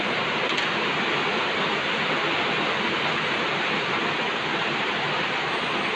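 Heavy rain falling steadily, a dense, even hiss. One brief click about a second in.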